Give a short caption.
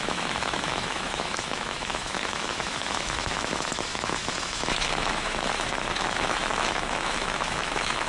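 Heavy rain falling steadily on wet stone paving and roofs, an even hiss with many scattered drops ticking close by. The sound shifts abruptly a few times.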